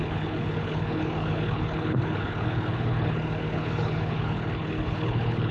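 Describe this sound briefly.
Steady low mechanical hum.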